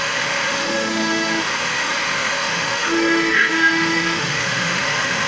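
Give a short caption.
Key cutting machine running, its cutter milling a clamped key blank with a steady, continuous noise.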